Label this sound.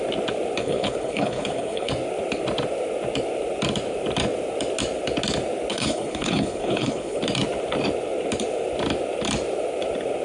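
model crane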